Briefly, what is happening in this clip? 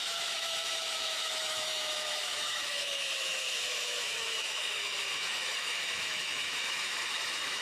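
Zipline trolley pulleys running along the steel cable, a loud steady whirring hiss with a faint whine that slowly falls in pitch as the rider slows, mixed with wind rushing past.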